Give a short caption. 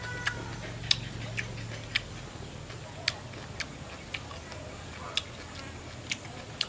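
Wet mouth clicks and lip smacks of someone eating juicy grapefruit segments.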